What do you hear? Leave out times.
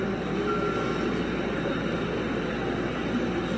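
Sanki 100-ton hydraulic spotting press running with a steady mechanical rumble as its slide-out bolster travels out on its rails.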